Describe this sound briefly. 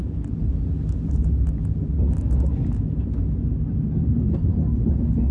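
KTX high-speed train running, heard from inside the cabin: a steady low rumble with a few faint clicks.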